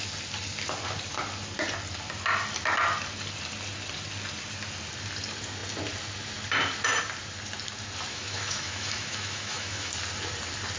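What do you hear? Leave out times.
Raw chopped onions sizzling in hot oil in a nonstick frying pan, a steady frying hiss that starts as they go in, while a plastic spatula stirs them with scrapes and sharp knocks against the pan.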